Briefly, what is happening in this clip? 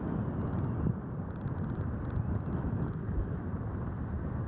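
A vehicle driving on a dirt road.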